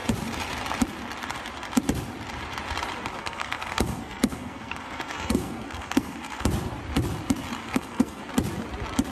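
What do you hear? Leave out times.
Kerala temple-festival fireworks (vedikkettu).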